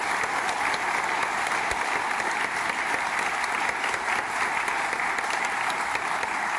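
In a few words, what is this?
applause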